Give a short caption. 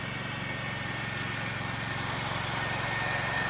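1969 Ford 140 garden tractor running with its mower deck engaged, mulching leaves: a steady engine drone with a thin high whine over it, swelling louder each time the tractor passes close.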